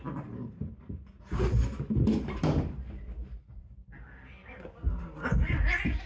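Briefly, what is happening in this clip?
Two Burmese cats chasing and play-fighting.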